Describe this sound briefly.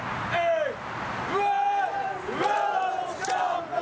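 A group of people shouting a chant together in unison.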